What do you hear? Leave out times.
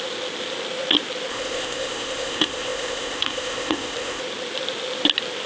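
Underwater recording from a camera hanging on a fishing line.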